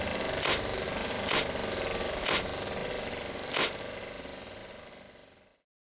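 Five sharp clicks at uneven spacing over a steady hiss, like the pops and surface noise of an old recording, fading out about five seconds in.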